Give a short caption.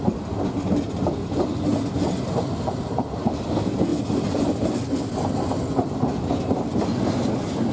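A train passing by for the whole stretch: a steady rolling rumble of wheels with a rapid, irregular clatter of clicks over the rail joints.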